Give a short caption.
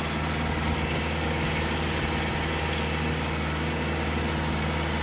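Kioti compact tractor's diesel engine running steadily while pulling a box blade along a gravel road.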